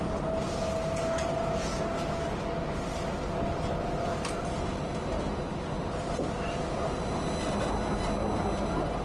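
Stockholm metro train running, heard from inside the carriage: a steady rumble of wheels on rail with a steady whine, and a few light clicks.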